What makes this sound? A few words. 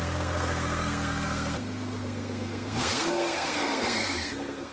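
car engine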